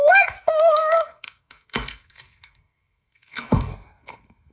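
A woman's brief high-pitched vocal sound, then two sharp plastic cracks about two seconds apart, the second louder, as a Scentsy wax bar's plastic clamshell is snapped open.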